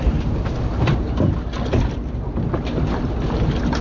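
Low steady rumble of wind on the microphone and water around a small boat, with several sharp knocks and clatters, the loudest about a second to two seconds in, as a hooked tailor is netted and brought aboard.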